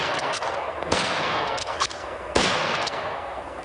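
Three shots from a bolt-action Enfield rifle chambered in .308 Winchester, fired fairly rapidly about a second and a half apart. Each crack is followed by a long echoing decay.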